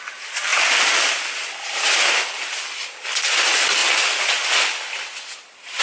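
Leafy branches rustling as they are pulled and bent down by hand, in several bursts.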